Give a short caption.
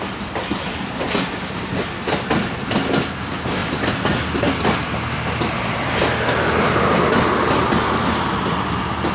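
Pakistan Express passenger coaches rolling out of the station at low speed, their steel wheels clicking over rail joints over a steady rumble.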